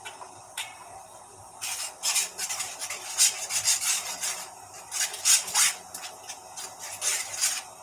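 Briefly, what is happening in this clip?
Steel spoon stirring flour into water in an aluminium pan, clinking and scraping against the metal in quick, irregular strokes.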